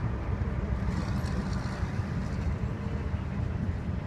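Steady low rumble of vehicle noise, with a brief faint hiss about a second in.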